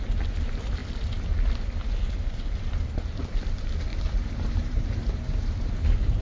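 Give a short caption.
Steady rain falling on forest foliage, with fine drop ticks, over a low rumble of wind on the microphone.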